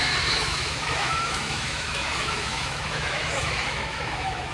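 Steady rumbling noise at a large building fire, dominated by fire-engine engines and pumps running, with faint voices in the background.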